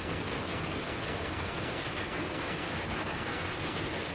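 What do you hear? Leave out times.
Reading & Northern 2102, a 4-8-4 Northern steam locomotive, working hard with the throttle wide open, its stack exhaust a loud, rapid, unbroken beat.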